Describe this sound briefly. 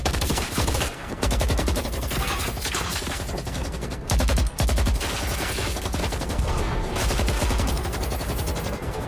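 Heavy battle gunfire: automatic weapons firing in rapid, overlapping strings of shots, dense and loud.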